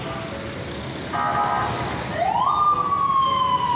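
A siren wails, rising quickly a little over halfway in and then falling slowly in one long sweep, over steady street noise. Just before it comes a short, steady horn-like tone.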